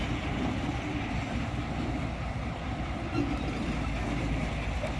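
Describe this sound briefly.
TU2 narrow-gauge diesel locomotive's V12 diesel engine running steadily as the locomotive slowly moves a detached bogie along the rails, with a couple of short metallic knocks.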